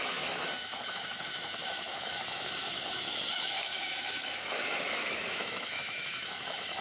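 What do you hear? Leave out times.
A small motor running with a steady whine.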